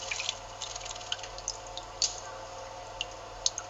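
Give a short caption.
Small splashes and drips of water in a stone birdbath as a male narcissus flycatcher bathes.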